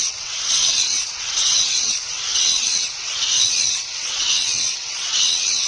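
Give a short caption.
Handheld angle grinder with an abrasive disc grinding the bevel of a leaf-spring steel knife blade.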